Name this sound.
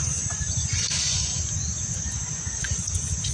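fish splashing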